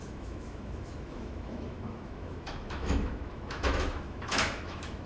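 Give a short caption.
A room door being opened and shut.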